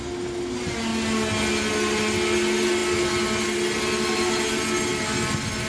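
Freight wagons rolling past on steel wheels, with a steady high metallic squeal of several tones from the wheels setting in about half a second in over the rumble of the wheels on the rails.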